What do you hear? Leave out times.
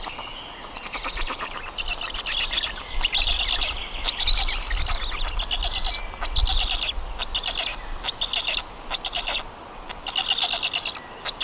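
Forest birdsong: small birds chirping and singing, with rapid trills.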